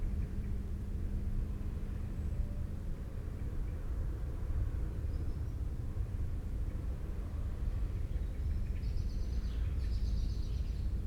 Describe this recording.
Inside church with blackbird calls outside ... lavalier mics in parabolic ... background noise ... bird calls ... pheasant ...